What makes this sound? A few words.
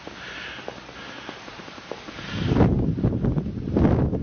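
church bell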